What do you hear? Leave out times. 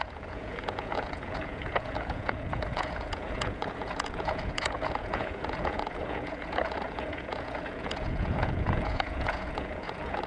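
Bicycle rolling over a rough path and concrete paving slabs, picked up by a handlebar-mounted action camera: steady tyre and wind noise with frequent small rattles and knocks from bumps.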